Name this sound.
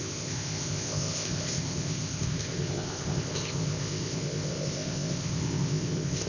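vehicle engine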